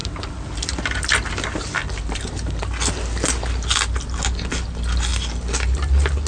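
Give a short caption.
Close-miked eating of balbacua beef stew: chewing and biting, with many irregular, sharp mouth and finger clicks.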